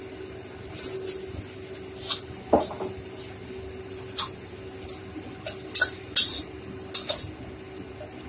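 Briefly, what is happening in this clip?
Metal spatula clanking and scraping against a wok while stir-frying greens, in irregular clinks, over a steady hum from the stove.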